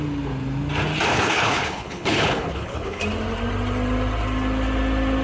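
Heavy diesel engines of a wheel loader and rear-loading garbage truck running. Two loud rushing, crashing noises come about one and two seconds in. After that the engine pitch rises and holds higher as it revs up.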